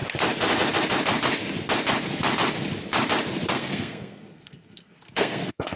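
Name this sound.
gunfire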